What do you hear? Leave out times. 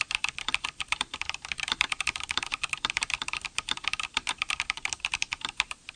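Rama Works Kara SEQ2 60% mechanical keyboard with unlubed Kinetic Labs Salmon tactile switches, lubed Matrix stabilizers and GMK keycaps, no case dampening, typed on steadily as a sound test. A continuous patter of keystrokes with a few brief pauses.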